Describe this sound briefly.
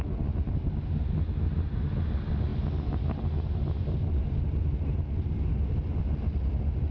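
Falcon 9 first stage's nine Merlin engines heard from the ground during ascent as a steady, deep rumble.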